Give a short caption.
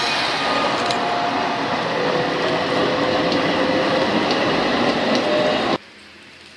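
A tram running on street track.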